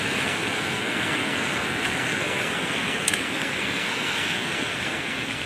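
Steady rush of sea surf, with one faint click about three seconds in.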